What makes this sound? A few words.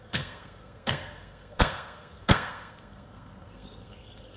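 knocking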